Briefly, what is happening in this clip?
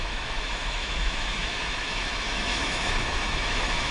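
Wind buffeting the microphone with a low, fluttering rumble over a steady rush of water.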